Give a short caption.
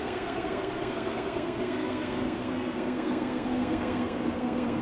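The twelve 10 cc OS model engines of a 1:10 scale Dornier Do X RC flying boat run together in a steady propeller drone as the model flies.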